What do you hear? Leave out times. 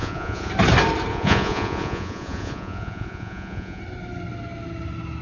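Automated side-loading garbage truck idling at the curb.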